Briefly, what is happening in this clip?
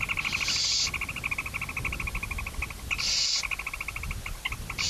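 Barn owls chittering in the nest box during a feeding: bouts of fast, pulsed calls with short gaps between them, broken by short hissy bursts, over a low rumble.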